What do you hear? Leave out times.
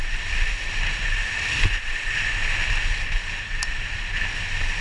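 Mountain bike running fast down a gravel and dirt forest trail, heard from a helmet-mounted camera: steady wind rush and rumble on the microphone mixed with tyre and chassis rattle.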